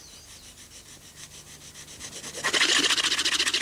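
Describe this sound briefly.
A hand tool working the wooden hull of a boat.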